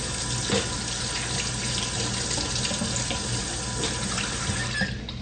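Kitchen sink tap running steadily while hands are washed under it, turned off a little over four seconds in. A single brief knock about half a second in.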